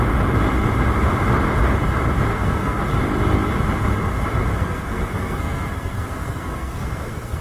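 Rusi Gamma 200 motorcycle's exhaust and engine running at highway speed, heard from on the bike. It gets gradually quieter over the last few seconds.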